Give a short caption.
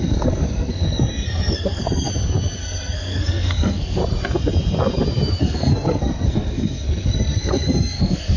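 Electric fishing reels whining as they wind line, the pitch slowly rising and falling, over wind and small knocks and clatter on the boat deck.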